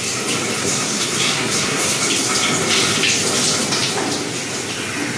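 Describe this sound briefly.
Water spraying steadily from a SALONIA handheld shower head and splashing onto wet hair and scalp, a continuous even hiss.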